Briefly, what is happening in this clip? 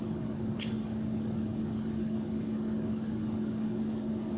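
Steady low room hum.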